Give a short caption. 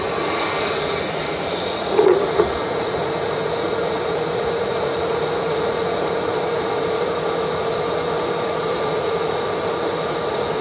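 Persder 858D hot air rework station's blower fan running steadily with a hiss and a faint whine.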